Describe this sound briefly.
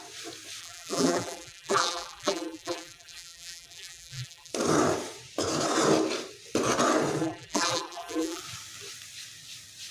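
Steel spatula scraping and stirring grated coconut cooked with sugar in a kadai, in irregular strokes. This is the mixture being cooked down on a low flame until it is sticky enough to shape into laddus.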